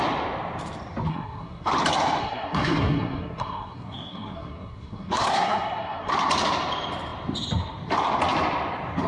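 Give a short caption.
Racquetball rally on an enclosed court: a few light bounces of the ball.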